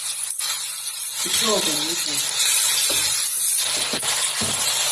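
Sliced onions, carrots and tomatoes sizzling steadily in a stainless-steel pan, with a spatula stirring and scraping against the pan a few times in the second half.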